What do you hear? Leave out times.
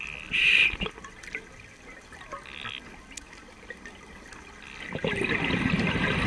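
Scuba diver breathing through a regulator underwater.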